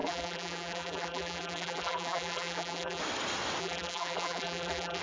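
Short scratching strokes of a marking tool drawn across the bottom of an upturned metal bowl, in small clusters: one at the start, three or four about two seconds in, and two or three about four seconds in.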